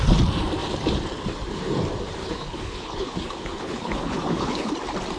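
Wind buffeting the microphone in uneven gusts, over sea waves washing against rocks.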